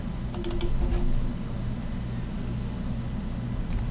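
A quick cluster of about four computer mouse clicks about half a second in, then a faint steady low hum.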